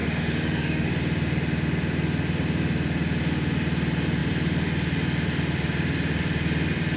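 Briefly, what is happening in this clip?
Diesel engine of a Hidromek backhoe loader with about 32,000 hours on it, running steadily while the machine drives and works its front loader arm.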